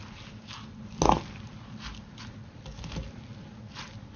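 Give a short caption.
A metal fork stirring shredded raw cabbage and carrot in a ceramic bowl: crisp crunching and rustling of the vegetables with sharp clinks of the fork against the bowl.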